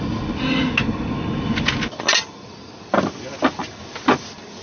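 A steady low background rumble for about two seconds, then a sharp knock as a wooden cutting board is set down on a cloth-covered table, followed by a few lighter clicks and taps of tableware being laid out.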